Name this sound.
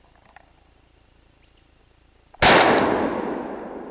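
shotgun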